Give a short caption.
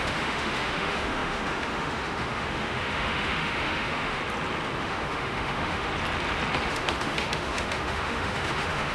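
Steady rain-like hiss with faint scattered pattering, a background rain track masking subliminal spoken affirmations that are too quiet to make out.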